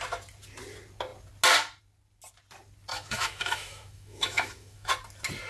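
Hard plastic parts of a Bigtrak toy body being handled: one sharp, loud plastic click about one and a half seconds in, then a series of lighter clicks, knocks and rubbing as the shell and its rear panel are turned and set down.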